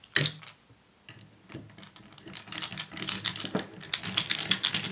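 Screwdriver driving a round-headed screw into wood: a few scattered knocks, then from about halfway a quick, even run of clicks, about seven a second, as the screwdriver's ratchet turns.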